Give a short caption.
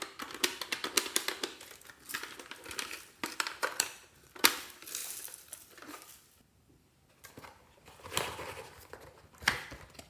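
Hands handling and opening plastic toy and cosmetic packaging: crinkling and rustling in irregular bursts.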